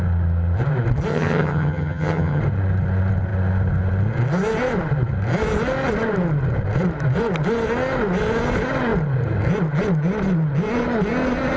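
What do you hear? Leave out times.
70cc RCMAX two-stroke petrol engine of a Losi 5ive-T large-scale RC truck, heard close up from on board. It revs briefly.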